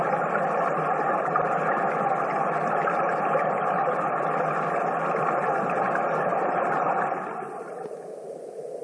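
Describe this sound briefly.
Muffled, steady rush of flowing river water heard through an underwater camera housing.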